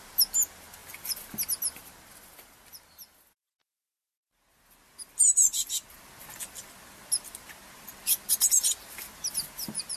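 Eurasian blue tit fledgling calling: clusters of very high, thin, short chirps, broken by about a second of silence about three seconds in.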